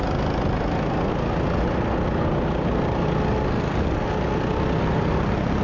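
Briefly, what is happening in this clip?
Go-kart engine running under load.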